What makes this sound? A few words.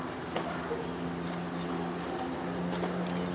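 engine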